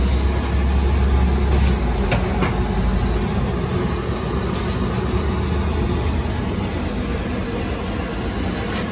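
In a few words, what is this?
background rumble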